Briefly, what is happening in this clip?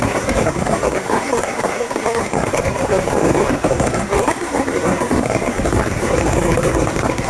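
Wind buffeting the microphone and riding noise from a mountain bike on a snowy trail: a steady rush with uneven low rumbles.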